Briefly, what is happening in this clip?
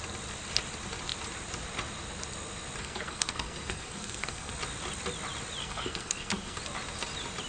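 Steady rain pattering on a window pane, with scattered sharp crackles from a wood fire.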